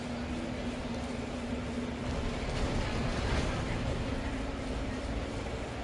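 Bus engine and road noise heard from inside the moving bus's cabin: a low rumble with a steady hum that shifts about two seconds in, and a louder, noisier stretch around the middle.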